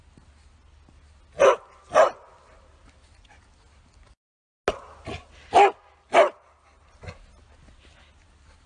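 Bearded collie barking in short, loud barks: two in quick succession about one and a half seconds in, then, after a brief gap, two more, followed by a softer last bark.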